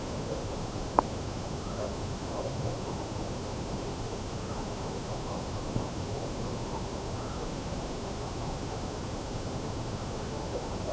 SP, Santa Maria di Licodia CT, Italy - Night ambiente
first evening without wind. storm is still
22 March, 19:59